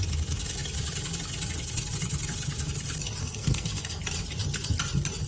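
Small wire whisk stirring salt and sugar into water and vinegar in a glass bowl, with light irregular ticks of the whisk against the glass, over a steady low hum. The brine is being mixed until the salt and sugar dissolve.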